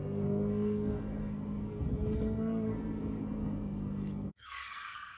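Car engine running hard at speed, its pitch slowly rising, then cutting off abruptly near the end. A high-pitched squeal follows and fades out within about a second.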